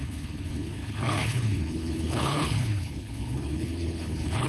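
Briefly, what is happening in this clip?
Honda CB750 Four motorcycles' air-cooled inline-four engines running through aftermarket exhaust mufflers, with the throttle blipped again and again so each rev rises and falls sharply.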